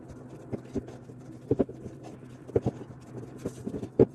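Hands kneading soft dough in a glass bowl: irregular slaps and knocks, roughly one a second, as the dough is pressed and folded against the glass.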